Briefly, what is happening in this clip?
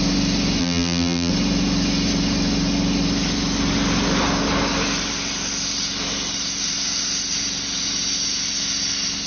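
PyroLance ultra-high-pressure water lance firing a jet through a wooden pallet.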